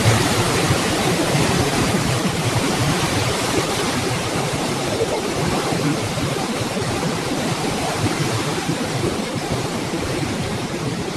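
Steady, even rush of hurricane storm noise over a flooded street, wind, rain and moving floodwater blending into one continuous hiss-like roar.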